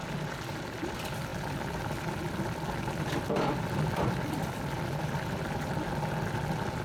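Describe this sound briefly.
Soy-marinated chicken and vegetable stir-fry sizzling and bubbling steadily in a stainless steel pan as its liquid cooks down.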